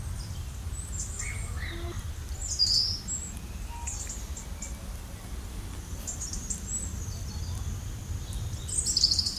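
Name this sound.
bird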